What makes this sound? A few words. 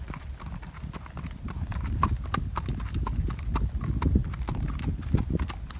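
horse hooves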